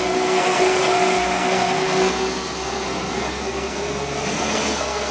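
London Midland Class 172 Turbostar diesel multiple unit moving past close by, its underfloor diesel engines giving a steady drone with a humming whine that drops slightly in pitch about halfway through.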